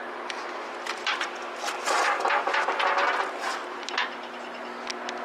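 Boots stepping and scuffing over the tractor's metal deck and frame, with dry leaves crunching underfoot and a few sharp taps of metal. The scuffing is loudest about two to three and a half seconds in, over a steady low hum.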